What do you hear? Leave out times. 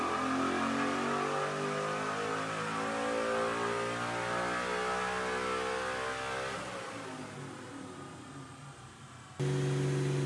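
Ford Coyote 5.0 V8 (a Gen 1 F-150 engine) running on a chassis dyno, revving up under load and winding back down over several pulls.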